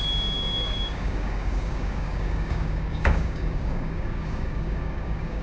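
Scania K280UB bus's five-cylinder diesel engine idling steadily, heard from inside the passenger cabin; the uploader calls the engine unhealthy sounding. A short high beep sounds for about a second near the start, and a single sharp knock comes about halfway through.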